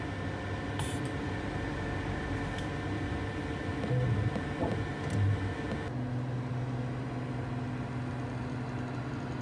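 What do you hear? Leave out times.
Laboratory instrument running.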